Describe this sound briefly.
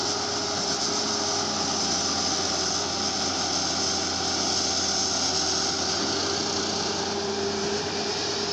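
Diesel engine of a Halla HE 130W wheeled excavator running under working load.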